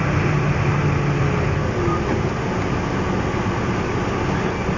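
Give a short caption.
MAN NL222 city bus heard from the front of its cabin while driving: steady diesel engine and road noise.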